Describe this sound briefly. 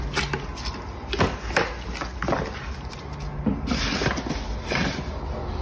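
Gloved hands kneading and turning a large ball of bread dough in a metal bowl: soft rubbing and pressing, with scattered short taps and knocks against the bowl, over a steady low hum.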